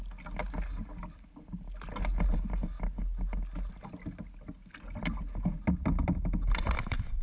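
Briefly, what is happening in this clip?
Kayak paddling on a calm river: the paddle blade splashing and dripping and water slapping against the plastic hull of a Sun Dolphin Aruba 10 kayak, picked up close by a camera on the bow, over a steady low rumble.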